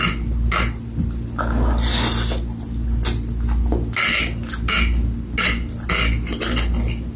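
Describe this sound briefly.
Metal fork clinking and scraping against a plate as instant noodles are eaten, with chewing between the clinks.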